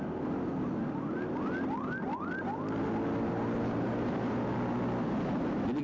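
Yamaha NMAX 155 scooter's single-cylinder engine running under way with wind and road noise, its pitch rising in the second half as it speeds up. A series of about five rising, siren-like whoops sounds between about one and three and a half seconds in.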